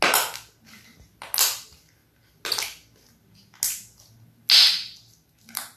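Slime bubble pops: air pockets squeezed out of a ball of slime between the hands, six sharp pops about a second apart, the fifth the loudest.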